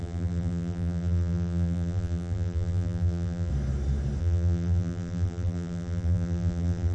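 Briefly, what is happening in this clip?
Low rumble of engine and tyre noise heard inside a moving vehicle at highway speed.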